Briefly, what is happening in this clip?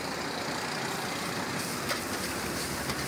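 Noodles sizzling in hot oil in a large steel wok while a metal spatula stirs and scrapes them, with frequent clicks of the spatula against the pan.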